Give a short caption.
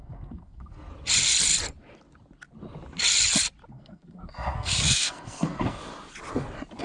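Handling sounds on a jet ski: a spinning reel being worked and gear being rummaged in the front storage hatch, with water slapping against the hull in irregular bursts.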